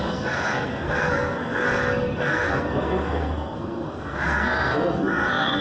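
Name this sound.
bird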